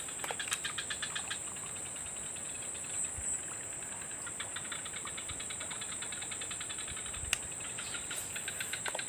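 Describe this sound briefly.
Steady high-pitched insect drone.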